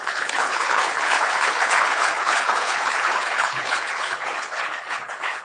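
Audience applauding. It starts all at once, is dense at first, and thins out and fades toward the end.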